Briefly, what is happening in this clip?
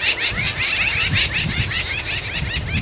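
Jungle babblers calling: a steady run of rapid, evenly repeated harsh chattering notes.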